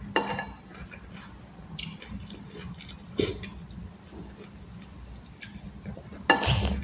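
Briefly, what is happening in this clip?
A person eating rice and chicken sinigang with a spoon: soft chewing and mouth sounds, with scattered light clinks of a spoon on a plate.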